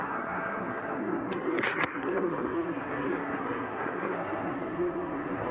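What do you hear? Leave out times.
Steady rush of highway traffic passing.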